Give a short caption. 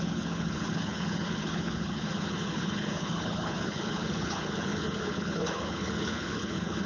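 Royal Enfield Interceptor 650's 648 cc parallel-twin engine idling steadily at an even pitch through its stock twin exhausts, just after being started.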